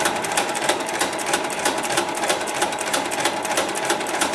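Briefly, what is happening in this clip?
Hightex 9204ZZ heavy-duty straight-stitch and zigzag sewing machine running steadily, its needle stitching in a rapid, even rhythm as it sews rope onto netting.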